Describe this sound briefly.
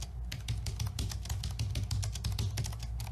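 Fast typing on a laptop's thin mechanical-switch keyboard: a quick, irregular run of sharp key clicks.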